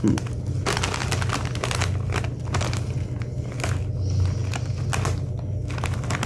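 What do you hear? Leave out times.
Foil snack-chip bag (Lay's Wavy) crinkling as it is handled and turned over.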